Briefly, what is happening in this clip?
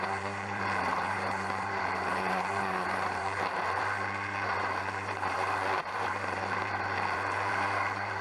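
EGO 56V battery-powered straight-shaft string trimmer running at full speed and cutting grass: a steady electric motor hum with the whir of the spinning line head, its pitch wavering slightly, with a couple of brief knocks.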